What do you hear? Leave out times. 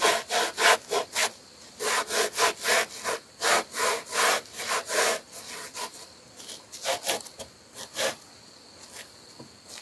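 Socked feet rubbing and scuffing on the weathered wooden planks of a picnic bench.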